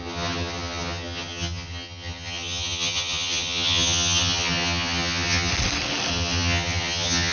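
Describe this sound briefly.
Food sizzling in a stainless sauté pan.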